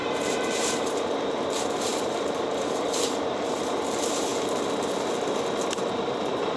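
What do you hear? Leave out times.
City bus on the move, heard from inside: its engine runs with a steady hum while loose fittings rattle and click.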